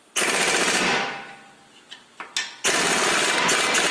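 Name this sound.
impact wrench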